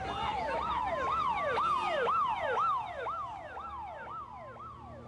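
Two emergency-vehicle sirens sounding at once: one repeats a fast falling sweep, about two or three a second, while the other rises slowly in a long wail. Both fade toward the end.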